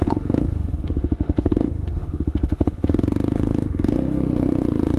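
Off-road dirt bike engine running at low revs with distinct firing pulses, then revving up to a steadier, louder run about three seconds in as it pulls across rough ground.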